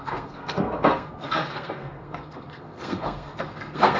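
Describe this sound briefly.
Loose junk being rummaged through and moved around in the back of a minivan: rustling, scraping and clattering of objects.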